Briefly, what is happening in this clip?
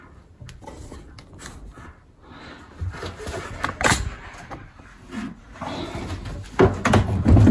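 Knocks, clunks and rattles of hands working on a tumble dryer's opened cabinet and parts.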